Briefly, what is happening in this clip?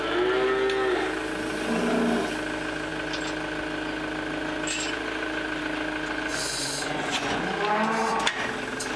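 Limousin cow mooing several times while restrained in a tilting hoof-trimming crush.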